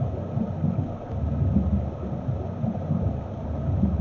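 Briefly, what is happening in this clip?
Underwater ambience picked up by a submerged camera: a low, uneven rumble of moving water with scattered faint clicks.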